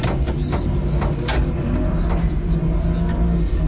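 Electric forklift backing out of a trailer with a load of OSB, its drive giving a steady low hum. Several sharp knocks and clatters from the forks, mast and load come in the first two and a half seconds.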